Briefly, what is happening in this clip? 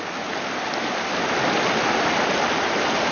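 River rapids: fast, shallow water rushing over rocks in a steady, even rush that grows slightly louder.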